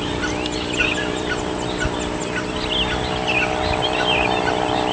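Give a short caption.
Many small birds chirping and twittering in a chorus of short high calls.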